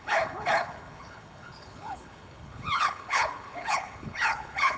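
A dog barking: two barks near the start, then a run of five more from about three seconds in.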